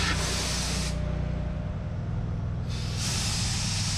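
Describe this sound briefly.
Gouging out a weld on a steel skid steer axle tube: a loud, steady hissing blast with crackle.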